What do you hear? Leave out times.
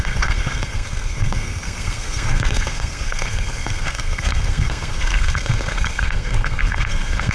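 Mountain bike riding fast over a rocky gravel trail: tyres crunching on loose stones and the bike rattling and clattering over the bumps, with a steady rumble of wind on the microphone.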